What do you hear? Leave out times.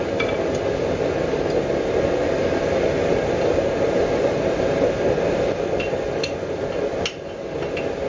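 Blacksmith's hand hammer striking hot steel held in tongs on an anvil.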